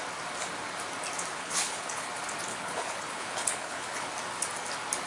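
Steady background hiss with scattered faint clicks and ticks, a few sharper ones about two seconds in and near the middle.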